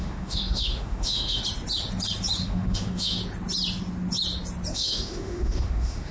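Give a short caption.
Small birds chirping.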